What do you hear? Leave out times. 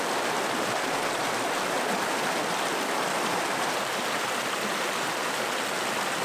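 Steady rush of a canyon river tumbling over rocks and ledges.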